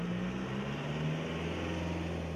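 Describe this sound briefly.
Armoured police vehicle's engine pulling away, its pitch rising as it accelerates.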